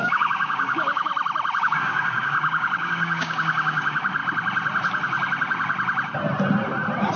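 Emergency vehicle siren sounding in a rapid, pulsing warble for about six seconds, then switching to a slow wail that rises and falls.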